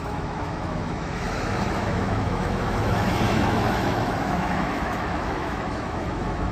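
A passing motor vehicle: its noise builds to a peak about three to four seconds in and then fades as it goes by.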